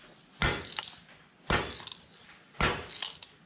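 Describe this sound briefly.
Wood chisel struck with a mallet, chopping into a wooden knife-handle blank.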